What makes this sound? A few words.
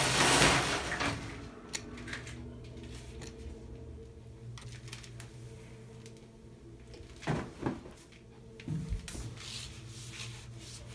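rustling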